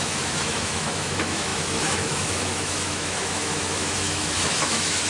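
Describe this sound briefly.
Heavy diesel engines of large demolition excavators, including a CAT 374F long-front, running steadily under an even noisy hiss and rumble of demolition work, with a few faint knocks.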